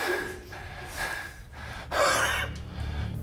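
A man's heavy, pained breathing: about four loud, ragged gasps and breaths, one after another.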